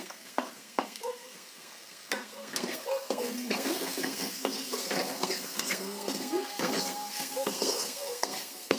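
Onion-and-spice masala sizzling in hot oil in a frying pan while a spatula stirs and scrapes it, with frequent clicks and scrapes against the pan. The sizzle grows louder about two seconds in, as the freshly added ground spices fry.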